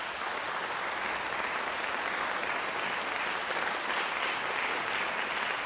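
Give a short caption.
Audience applauding steadily.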